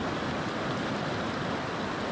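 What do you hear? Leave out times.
Steady rush of river water flowing over rocks, an even noise that does not change.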